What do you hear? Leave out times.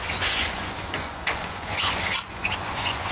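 A dog scuffling in grass as it noses and paws at a tennis ball. The sound is irregular rustling with small clicks and scrapes.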